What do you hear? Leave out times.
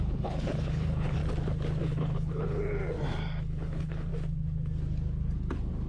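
Car engine running with a steady low drone, heard from inside the car.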